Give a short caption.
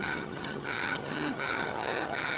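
A woman panting in fright.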